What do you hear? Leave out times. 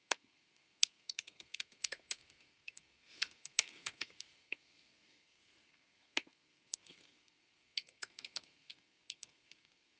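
Computer keyboard being typed on: quick runs of key clicks in irregular bursts, with short pauses between them.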